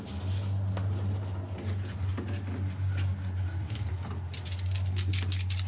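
Steel roll-cage tubes being handled and fitted inside a car body, clicking and knocking against each other and the shell, the knocks coming thick and fast near the end. A steady low machine hum comes in about half a second in and runs underneath.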